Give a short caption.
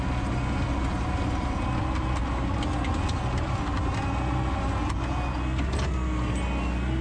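A John Deere 675B skid steer's diesel engine running steadily as its toothed bucket pushes a load of snow and peeled-up ice.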